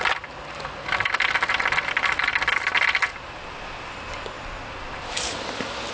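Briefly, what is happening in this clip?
Metal chain rattling and clinking as it is handled and hung on a wooden campfire tripod.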